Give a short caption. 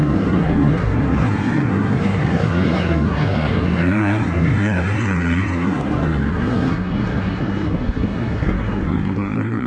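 TM Racing 250 motocross bike engine, ridden hard, revving up and down continuously.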